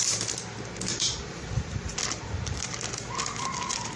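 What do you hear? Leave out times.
Plastic fish-feed sachet crinkling as it is handled and shaken out, with irregular small clicks and rattles of feed pellets dropping into a plastic bowl.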